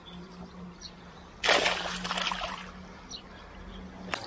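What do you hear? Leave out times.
Water splashing and trickling.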